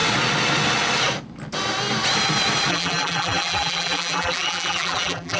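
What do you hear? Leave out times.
Cordless drill with a step bit cutting a half-inch hole through a plastic storage pocket.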